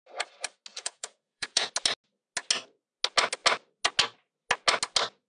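Small magnetic balls snapping together as rows of them are pressed onto a built slab: sharp clicks in quick clusters, with short rattles as the balls roll and settle.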